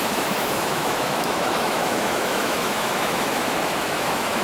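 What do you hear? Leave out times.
Steady rush of stream water running over a rocky shoal.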